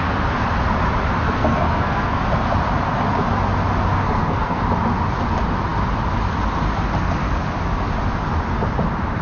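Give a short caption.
Steady traffic noise from cars on an elevated highway, a constant wash of road sound without distinct events.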